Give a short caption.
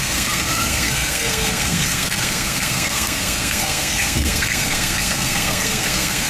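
Steady rain falling, with many separate drops ticking and a few louder drips standing out.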